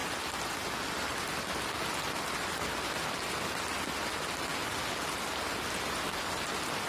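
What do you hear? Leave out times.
Steady rain: an even hiss of falling rain with faint scattered drop ticks, holding a constant level throughout.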